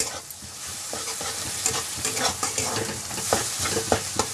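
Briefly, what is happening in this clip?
Egg bhurji frying in a kadai.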